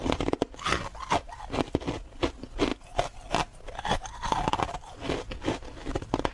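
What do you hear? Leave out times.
A person biting and chewing chunks of carbonated ice close to the microphone: dense, continuous crunching as the bubbly, brittle ice breaks apart between the teeth.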